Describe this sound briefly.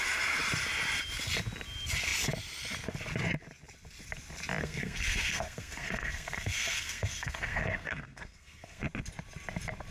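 Close knocks, bumps and rustling of a firefighter's turnout gear and helmet-mounted camera as he moves over gravel, over a steady low rumble.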